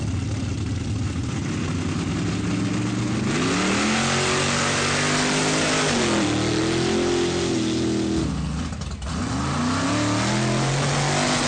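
Lifted mud-racing trucks' engines at full throttle on a mud track: a low idle, then the revs climb hard about one and a half seconds in and rise and fall through the gears, with a loud hiss of spraying mud. After a short break about nine seconds in, a second truck's engine revs up the same way.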